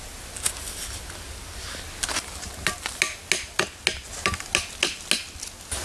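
Wooden stakes being knocked into the ground with a striking tool: about nine sharp knocks at roughly three a second, starting about two and a half seconds in. The stakes build a fence that funnels animals into a single entry to a snare trap.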